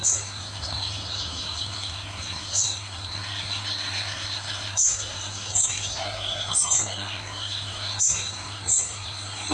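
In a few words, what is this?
bird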